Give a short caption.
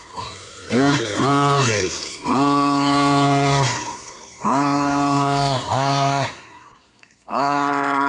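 Modified 30.5cc two-stroke gasoline engine of an HPI Baja 5B RC car, revved in about a dozen short full-throttle bursts as it is driven.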